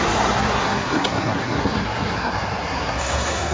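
Cars passing over the road at a railroad crossing, a steady traffic noise.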